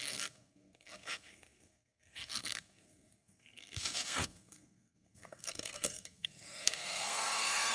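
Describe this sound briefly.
Gloved hands rubbing and handling a garden hose and its fitting in short bursts.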